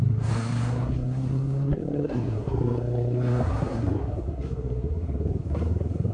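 Sport motorcycle engine running at low road speed, its note shifting with the throttle around the middle. There is a sharp click about one and a half seconds in and a few brief rushes of hiss.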